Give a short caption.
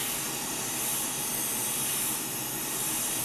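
Hot air rework station blowing a steady hiss over the board, heating the solder under an SD card connector to lift it off.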